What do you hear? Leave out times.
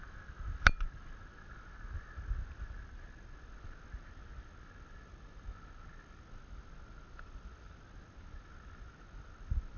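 Low thumps and rumbling from an elephant-back bench seat swaying and jostling as the elephant walks, under a steady high hiss.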